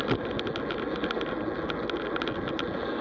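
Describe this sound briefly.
Road bicycle on the move: steady tyre and wind noise.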